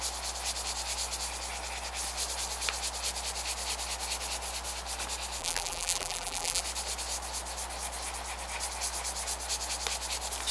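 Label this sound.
colored pencil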